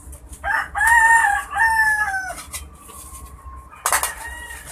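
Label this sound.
rooster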